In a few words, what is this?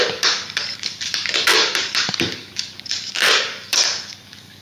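duct tape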